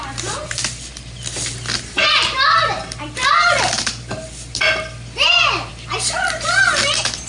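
A young child's high voice chattering in short rising-and-falling calls, most of it in the second half, over a steady low hum.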